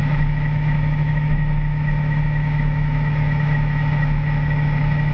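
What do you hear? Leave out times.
Motorcycle engine running at a steady cruising speed, a constant low hum with a faint higher whine, over wind and road noise.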